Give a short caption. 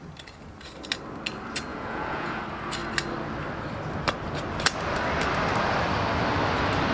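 Light clicks and knocks of a camping gas burner being handled and set down into a wooden stand with a steel ring.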